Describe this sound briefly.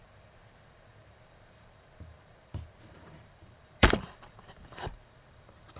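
Knocks and clatter of a bowl, spoon and seasoning shakers being handled and set down on a tabletop: a few light knocks.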